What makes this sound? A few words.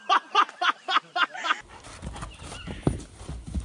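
voice, horse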